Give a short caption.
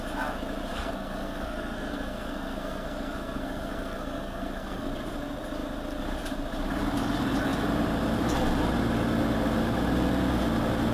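Mercedes-Benz Citaro G articulated city bus's diesel engine idling steadily at a standstill.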